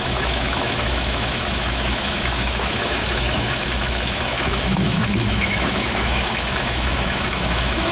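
Eggs frying gently in butter in a cast iron skillet on low heat: a faint, steady sizzle. Just after eight seconds in, a slotted metal spatula scrapes across the pan as it slides under an egg.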